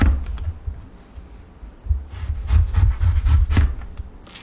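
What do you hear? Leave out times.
Large kitchen knife slicing through a grapefruit on a cutting board: scraping cuts and dull thuds as the blade meets the board, in several spells.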